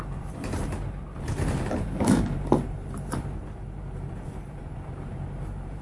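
Double-decker bus engine heard from inside the upper deck, a steady low hum as the bus moves along. About one and a half to two and a half seconds in, the rumble grows louder and two sharp knocks sound.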